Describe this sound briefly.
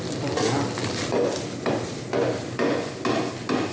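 Egg and rice frying and sizzling in a pan while a spatula stirs and scrapes through them.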